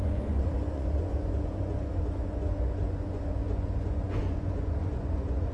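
Sydney Trains Tangara electric suburban train running away over the tracks: a steady low rumble with a steady hum, and one brief high-pitched sound about four seconds in.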